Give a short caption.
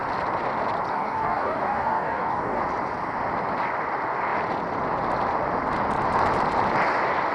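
Wind rushing over a bicycle-mounted camera's microphone while riding along a road, mixed with tyre noise on the asphalt.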